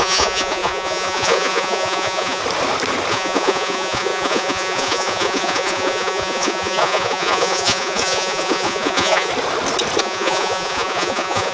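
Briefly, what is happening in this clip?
Cleaver chopping on a round wooden chopping block: a few single blows.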